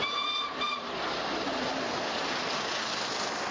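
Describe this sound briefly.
Steam-hauled passenger train running through at full speed.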